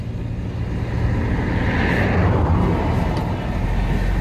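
A vehicle engine running steadily with a low hum, and a rushing noise that swells about two seconds in and then fades.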